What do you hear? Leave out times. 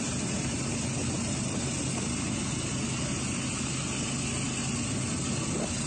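Motorcycle engine of a sidecar tricycle running steadily on the move, under loud wind and road hiss.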